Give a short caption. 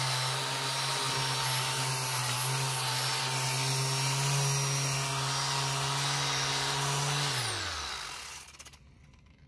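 Black+Decker angle grinder fitted with a homemade hook-and-loop sanding disc, running steadily while sanding a wooden board.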